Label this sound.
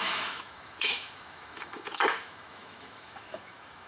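power driver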